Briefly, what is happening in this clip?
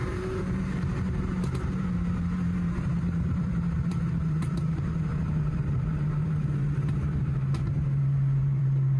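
BMW car's engine and exhaust heard from inside the cabin while driving, a steady drone over road noise that holds its pitch with small shifts.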